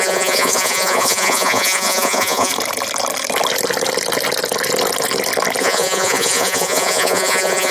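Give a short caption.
A thin stream of coffee pouring steadily into a porcelain cup: a continuous, even splashing trickle that does not change.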